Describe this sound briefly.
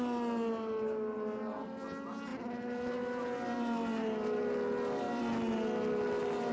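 Race car engines on a circuit, their pitch climbing and dropping again and again as the cars accelerate up through the gears and downshift into corners, with two engines overlapping at times.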